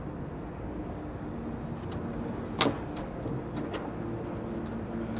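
Steady low machine hum, with a sharp click about three seconds in and a short rustle near the end.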